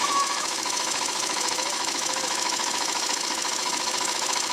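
Mechanical sewing machine stitching at speed: a fast, even clatter of the needle mechanism that fades out at the very end.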